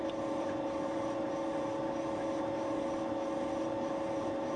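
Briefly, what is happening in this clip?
Thiel Duplex 158 milling machine running at steady speed with a Wohlhaupter UPA5 facing and boring head boring out a plastic bearing seat: an even machine hum with several fixed tones under the cutting noise.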